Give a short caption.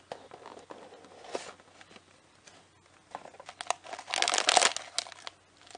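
Cellophane wrapping and a cardboard toy box being handled and opened: on-and-off crinkling and tearing of plastic film, with paper rustling.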